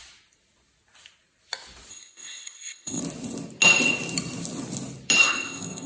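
A metal fork and chopsticks mixing tuna into rice in a ceramic bowl, scraping and clinking against the bowl. There are a few soft taps at first, then steady stirring from about two and a half seconds in, with sharp clinks about three and a half seconds in and again a second and a half later.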